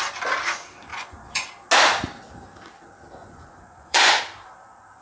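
A steel ladle clinking against the rim of a brass uruli of payasam: three sharp metallic clinks about two seconds apart, each ringing briefly, with a few fainter taps between.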